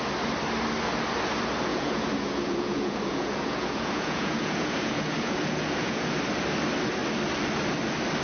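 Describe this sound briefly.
Landing Craft Air Cushion (LCAC) hovercraft running: a steady mechanical roar from its engines and propellers, mixed with wind and spray noise.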